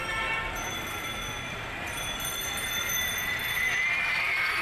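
Vehicle horns sounding in street traffic, with one louder horn held near the end.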